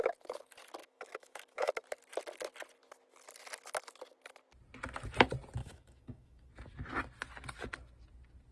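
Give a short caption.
Food packaging being handled and unpacked: irregular crinkling and tearing of plastic and cardboard, with light knocks as packs are picked up and moved.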